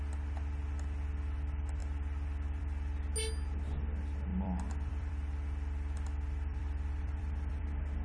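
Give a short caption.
Steady low hum.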